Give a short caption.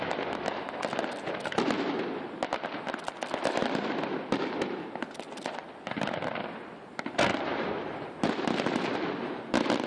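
Fireworks display.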